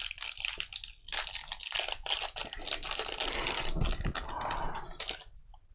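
A trading card pack's wrapper being torn open and crinkled by hand: a run of dense crackling and rustling that stops near the end.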